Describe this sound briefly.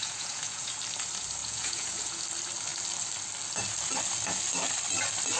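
Chopped onions sizzling in hot oil with tempering seeds in a nonstick kadai.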